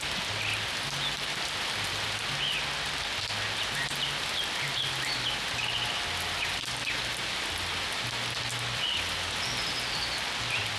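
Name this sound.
rain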